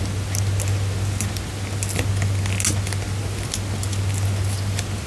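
Fingernails picking and scratching at a strip of black adhesive tape on a laptop's logic board: faint scattered ticks, one louder about two and a half seconds in, over a low steady hum.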